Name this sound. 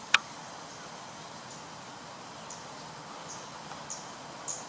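animal chirps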